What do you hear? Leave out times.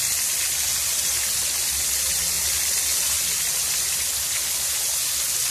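Flour-coated chicken pieces deep-frying in hot oil in a wok: a steady, even sizzle.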